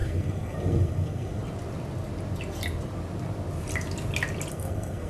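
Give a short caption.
Milk being poured from a small bowl into a non-stick pan of dry semolina, several pours in a row: faint splashing and dripping.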